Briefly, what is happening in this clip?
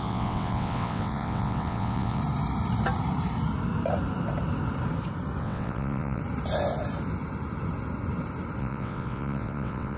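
Screw-on canister gas stove: a few sharp clicks.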